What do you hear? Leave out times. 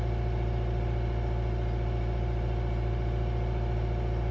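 Mini excavator's diesel engine running steadily at a fixed throttle.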